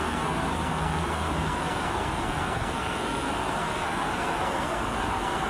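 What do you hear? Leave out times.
Steady road traffic noise, a continuous hiss of passing vehicles over a low engine rumble that shifts in level.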